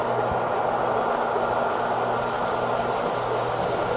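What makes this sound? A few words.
carpet cleaning machine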